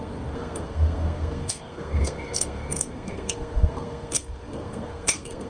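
About ten sharp metallic clicks, irregularly spaced, as a small coil spring is worked along a short metal shaft from an Epson L121 printer's paper feed by hand with a thin tool.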